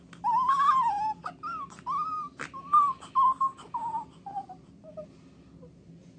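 A premature newborn girl's tiny, squeaky whimpering cries, like a little mouse: a string of short squeaks that each slide down in pitch, growing fainter and dying away about five seconds in. Her voice is small because she was born a month early and her lungs are not fully developed. A brief click comes midway.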